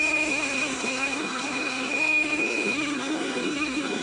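Robot vacuum running, heard faintly: a steady whir with a thin high whine over a light hiss.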